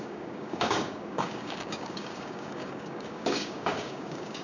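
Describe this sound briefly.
Handling of a cardboard box and plastic-wrapped metal tubes: rustling and crinkling of cardboard and plastic wrap, broken by several sharp, irregular knocks.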